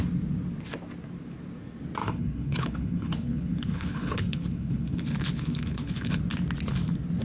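A few sharp clicks as trading cards are flicked in the hand. Then, from about two seconds in, a foil Pokémon booster pack is crinkled and torn open by hand, the crackling growing busier in the second half.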